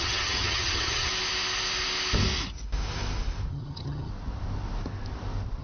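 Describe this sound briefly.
18V cordless drill running steadily as it bores a hole up into the eave soffit.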